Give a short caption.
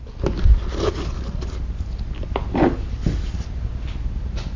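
Handling noises from worm bins: damp paper bedding rustled as it is pressed down to cover a plastic bucket, a few soft knocks.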